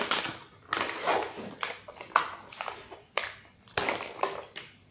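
Plastic packaging crinkling and crackling in irregular short bursts as a packet of sugar cake decorations is torn open and its clear plastic tray handled, with a sharper crack about four seconds in.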